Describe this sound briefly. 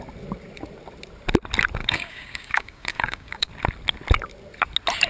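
Water and bubbles heard through an underwater camera: irregular clicks and pops.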